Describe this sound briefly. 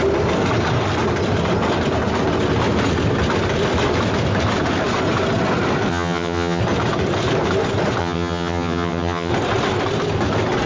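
Bord na Móna narrow-gauge diesel locomotive running steadily as it approaches.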